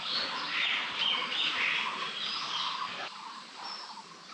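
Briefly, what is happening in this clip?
Several birds chirping and calling.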